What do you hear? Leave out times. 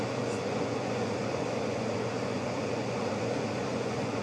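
Tesla Model S climate-control fans ramped up with the air-conditioning compressor running: a steady rush of air over a low hum, heard inside the cabin.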